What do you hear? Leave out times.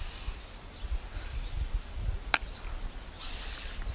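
Close handling noise as fingers work a soft-plastic hellgrammite bait and fishing line near the microphone.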